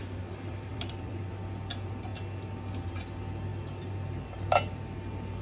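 Scattered light metallic clicks from a removed microwave magnetron being handled, with a sharper click about four and a half seconds in, over a steady low hum.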